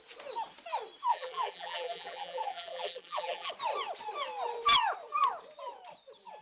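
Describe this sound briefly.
A litter of Irish wolfhound puppies whining and yipping over one another, hungry and waiting to be fed.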